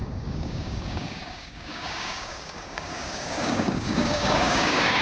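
Wind rushing over the microphone mixed with the scrape of a snowboard carving across packed snow, getting louder over the last couple of seconds.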